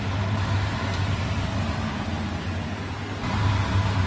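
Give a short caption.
An induction cooktop running with a steady low hum and fan whir while pork rib broth boils in a wok.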